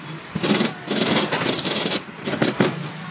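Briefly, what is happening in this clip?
A PVC box being sanded by hand, its edges rubbed back and forth across a sandpaper block to smooth and square them: a rough scraping in quick strokes.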